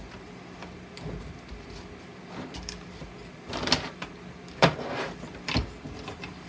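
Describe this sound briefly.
Irregular clicks and knocks of small wooden parts as wooden tread belts are handled and fitted onto a wooden toy bulldozer.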